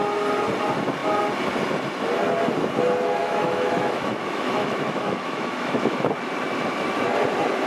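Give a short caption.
Steady rushing run of a heritage passenger train heard from an open carriage window, wheels on rail under wind.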